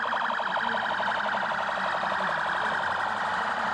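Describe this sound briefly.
Emergency-vehicle sirens sounding continuously, a loud, steady, fast-pulsing tone.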